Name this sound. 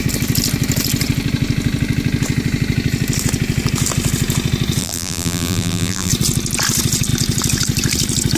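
pouring water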